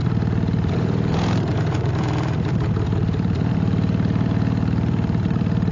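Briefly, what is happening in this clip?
Harley-Davidson Fat Bob's Milwaukee-Eight 114 V-twin running through an aftermarket Vance & Hines full exhaust system, holding a steady, deep engine note.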